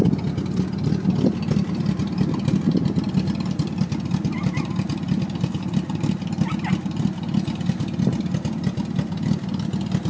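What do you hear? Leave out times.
An engine idling steadily, a low even hum.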